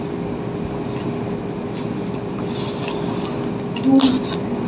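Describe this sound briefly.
A sheet of A4 paper being handled and folded: scattered crinkles and rustles.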